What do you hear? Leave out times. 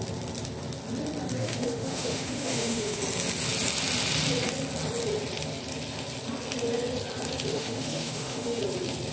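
Butter sizzling and crackling on a hot tawa as stuffed dabeli buns fry in it.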